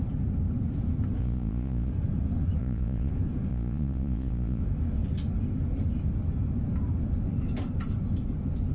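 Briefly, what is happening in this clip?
Steady low drone inside the cabin of an Airbus A380 in flight: engine and airflow noise from its four Rolls-Royce Trent 900 turbofans.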